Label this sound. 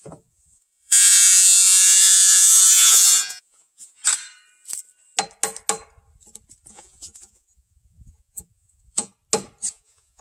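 saw and chisel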